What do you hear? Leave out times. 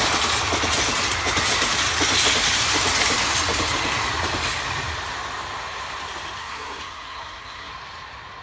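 Indian Railways WAP-7 electric locomotive and ICF passenger coaches passing at about 110 km/h. A horn note sounds as the train approaches.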